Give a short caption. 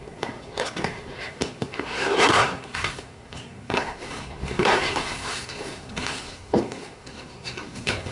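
Hands opening a POP MART blind box: irregular clicks and taps of the cardboard box and plastic parts, with crinkling and tearing of packaging between them.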